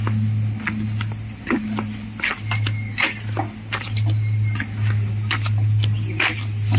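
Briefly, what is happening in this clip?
Steady high-pitched insect drone over a low hum, with scattered light knocks and taps throughout.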